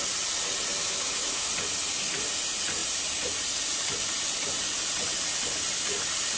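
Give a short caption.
Hot tap water pouring steadily from the faucet into a kitchen sink drain and splashing in the basin. It is run to melt grease out of the drain line now that the clog has been cleared.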